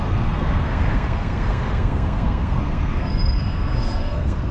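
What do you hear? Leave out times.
Outdoor street ambience: a steady low rumble with faint voices of passersby talking.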